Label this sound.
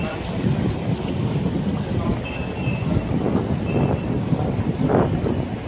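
wind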